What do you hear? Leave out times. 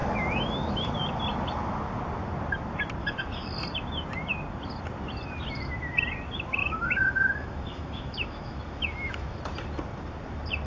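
White-rumped shama singing: a long, varied run of clear whistled phrases, with notes sliding up and down.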